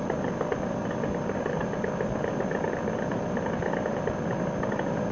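Paramotor trike's engine and propeller running steadily at low power.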